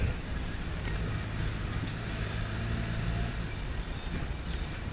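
A taxi's engine running and road rumble, heard inside the cabin of the moving car, with a thump at the start.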